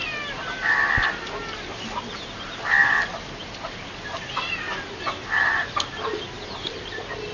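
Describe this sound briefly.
Domestic chickens clucking.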